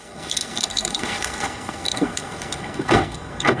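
Rummaging in an open car boot: scattered light metallic jingling and clicks, then two heavy thumps about half a second apart near the end.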